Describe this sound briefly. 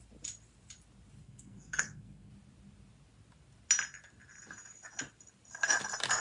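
Paper wrapping and a thin plastic bag rustling and crinkling as items are unwrapped by hand, in long stretches with pauses.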